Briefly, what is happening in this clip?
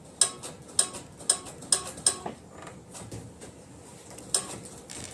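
Light, sharp mechanical clicks and ticks in irregular clusters of a few at a time, from small parts at the mini dirt bike's handlebar being worked while the brake is set up.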